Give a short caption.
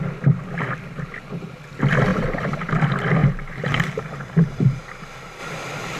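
Kayak paddling: irregular splashes of paddle strokes in the river water.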